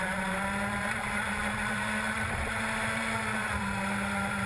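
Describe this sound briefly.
Rotax Max 125cc two-stroke kart engine at racing revs, heard from on board the kart.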